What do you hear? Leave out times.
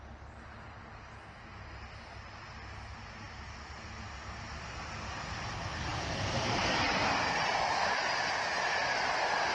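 EP07 electric locomotive hauling a TLK passenger train approaching and passing.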